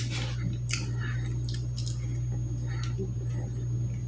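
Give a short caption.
Soft eating sounds of a man spooning up a thick chocolate malt shake: scattered small clicks and mouth smacks, with a couple of sharper clicks, over a steady low hum.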